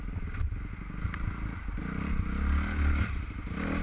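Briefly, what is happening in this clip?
An engine running, most likely a motorcycle's, its pitch rising and falling several times over a constant low rumble.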